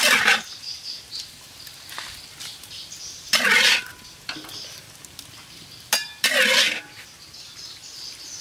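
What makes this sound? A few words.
spatula on wok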